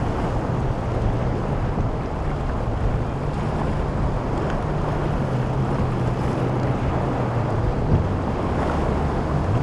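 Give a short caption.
Motorboat engine droning.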